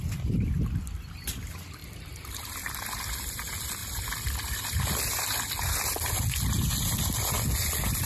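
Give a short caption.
Water jetting from the open end of a black pipe onto wet, muddy ground, with a hand partly covering the outlet to fan it into a spray.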